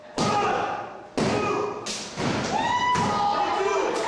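Two hard impacts in a wrestling ring, about a second apart, each sudden and echoing around the hall, followed by a long held shout.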